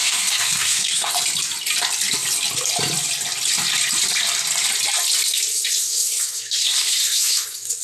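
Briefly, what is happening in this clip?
Water from a kitchen tap running and splashing over a silver lamp held under the stream and rubbed by hand, rinsing off a coat of toothpaste.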